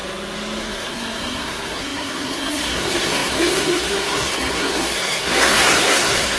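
Two iRobot Roomba robot vacuums, an s9 and an i7, running in spot-clean mode and sucking up spilled granola from a hardwood floor. A faint motor tone rises slowly in pitch, and the suction noise grows, loudest about five and a half seconds in.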